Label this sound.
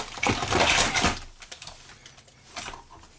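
hand tools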